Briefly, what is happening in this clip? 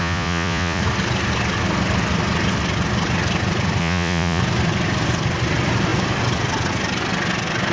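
Diesel locomotive hauling a train towards the listener.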